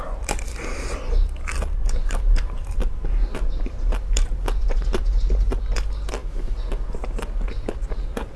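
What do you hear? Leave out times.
Close-miked biting and chewing of a frozen ice-cream bar with a hard coated shell and crunchy chocolate centre: many small crunches and mouth clicks, over a low steady hum.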